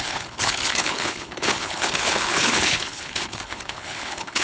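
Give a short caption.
White paper packing crinkling and rustling as it is pulled off a boxed model.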